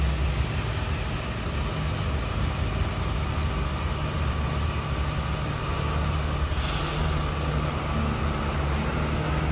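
Caterpillar tracked excavator's diesel engine running with a steady low drone as the machine digs soil with its bucket. A short hiss comes about six and a half seconds in.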